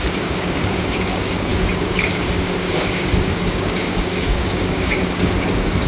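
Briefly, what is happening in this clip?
Shrimp cakes deep-frying in a wok of hot oil: a steady sizzle, with a few light clicks of metal tongs against the wok.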